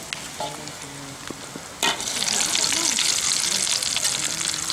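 Food frying in a wok of hot oil: a sharp clack about two seconds in, then a loud, steady sizzle with dense crackling.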